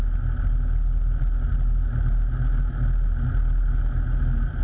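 Cessna 172's piston engine and propeller running steadily while the aircraft taxis, heard close up from outside the cabin as a loud, even low drone.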